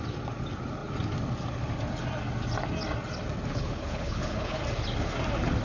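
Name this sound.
pickup truck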